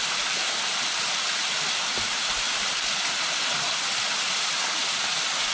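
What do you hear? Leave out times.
Waterfall cascading down a rock face: a steady, even rush of falling water. A few brief low thumps come through.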